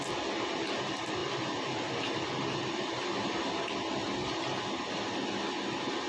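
Steady, even mechanical rumble and hum, with a few faint clicks.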